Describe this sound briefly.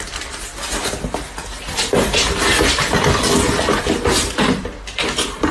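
Cardboard boxes being handled and packed by hand: irregular rustling, scraping and light knocks of cardboard.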